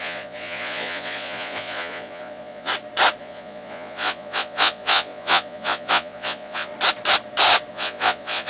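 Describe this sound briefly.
DeoxIT contact cleaner sprayed from an aerosol can through its red extension straw onto the corroded sliding contacts of a pushbutton switch bank.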